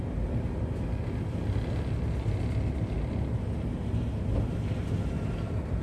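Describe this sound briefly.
A boat's engine running steadily, heard as a low, even drone inside the wheelhouse.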